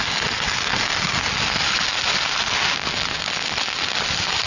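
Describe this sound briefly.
Chives and chili oil sizzling and crackling on a hot stone slab over a wood fire.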